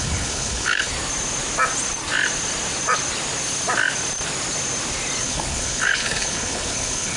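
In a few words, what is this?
animal call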